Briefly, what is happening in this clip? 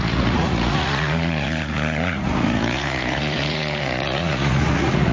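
Several motocross bikes' engines, revving up and down over one another as the bikes accelerate, shift and brake around the dirt track.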